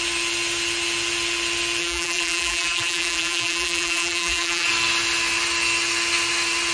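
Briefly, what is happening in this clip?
Handheld rotary tool running steadily with a constant whine.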